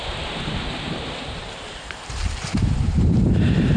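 Wind buffeting the camera microphone: a low, rough rumble that grows much stronger about two and a half seconds in.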